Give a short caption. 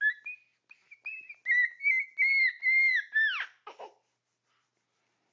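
A baby squealing in a run of high-pitched, gliding squeals, the last of the run sliding down in pitch.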